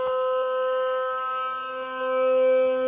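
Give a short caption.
An inflated 1982 Beaufort six-person liferaft venting gas with a loud, steady whistling tone.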